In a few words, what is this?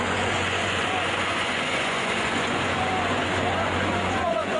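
tractor engine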